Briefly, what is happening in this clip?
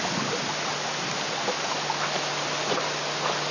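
Wind buffeting the microphone over choppy water lapping and splashing around an inflatable boat.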